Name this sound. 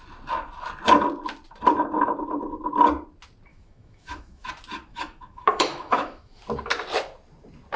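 bow saw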